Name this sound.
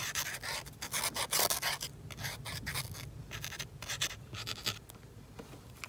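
marker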